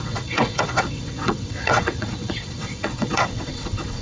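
Hard plastic clicking and knocking as a car center console's rear air-conditioning duct is pressed and worked into place by hand. Irregular clicks, the sharpest about half a second in.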